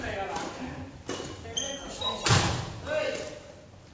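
Badminton racket hits on the shuttlecock and footfalls on a wooden gym floor during a rally: several sharp hits, the loudest about two and a half seconds in.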